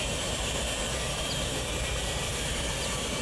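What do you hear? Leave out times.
Steady rumble and rattle of an autorack freight train's cars rolling away on the rails, holding at an even level.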